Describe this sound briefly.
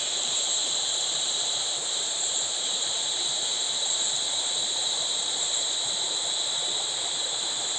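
Steady chorus of insects, a constant high-pitched buzz in two bands with faint regular pulses, over a soft even rush of stream water.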